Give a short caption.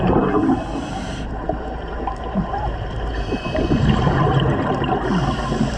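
Scuba diver breathing underwater through a regulator.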